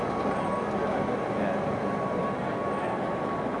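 Escalator running: a steady mechanical drone with a thin, unchanging tone above it, and a murmur of voices underneath.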